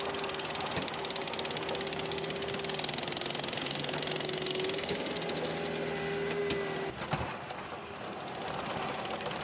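ASV RT-75 compact track loader running under load as it pushes and scrapes hard-packed snow with a plow. The engine noise carries a steady whine that cuts off about three-quarters of the way through, followed by a brief knock.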